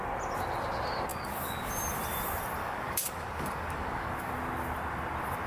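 Steady outdoor rushing noise, like distant traffic or wind, with a sharp click at the start and another about three seconds in.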